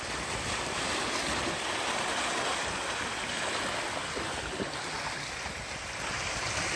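Sea waves washing and breaking against shoreline rocks, with wind buffeting the microphone; the sound cuts off abruptly near the end.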